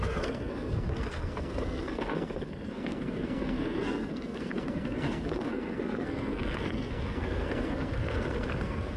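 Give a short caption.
Mountain bike riding fast downhill on a dirt and stone trail: continuous tyre roll and rattle over the loose surface.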